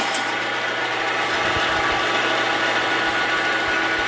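YUWE L1440 manual lathe running steadily with its spindle at 460 rpm, its geared headstock giving a steady whine over a machining hiss as the turning tool takes a heavy roughing cut of about 200 thou off the diameter of a bar in the chuck.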